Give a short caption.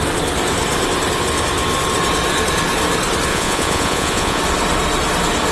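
CNC notching machine running steadily while it cuts teeth into a coil of steel saw-blade strip.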